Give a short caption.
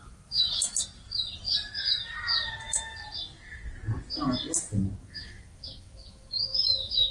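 Small birds chirping in the background, short high chirps repeating throughout, with several sharp computer mouse clicks at irregular intervals.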